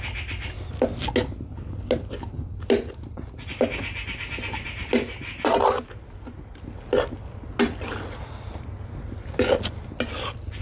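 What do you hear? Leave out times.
Flat metal spatula clinking and scraping against a metal kadhai while stirring lumps of khoa as they melt in ghee.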